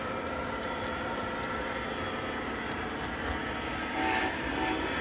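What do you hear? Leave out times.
O-gauge model train running on the layout: a steady rumble of wheels and motor under faint steady tones.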